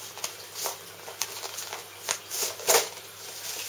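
Cardboard packaging being handled: the printed outer sleeve slid off the box, giving a string of light scrapes and taps, the loudest about three seconds in.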